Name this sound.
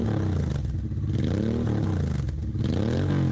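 motorcycle engine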